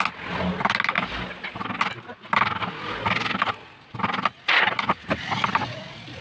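A hand-pushed carving gouge paring out the bowl of a wooden spoon, in short scraping, crackling cuts about once a second as each curl of wood shears off.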